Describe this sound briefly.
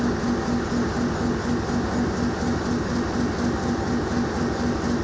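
Corrugated-board flexo folder gluer line with automatic prefeeder running at production speed, around 250 sheets a minute.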